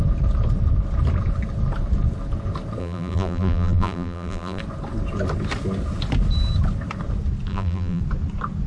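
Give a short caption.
Wind rumbling on the microphone and water lapping against a small fishing boat's hull, with scattered small clicks.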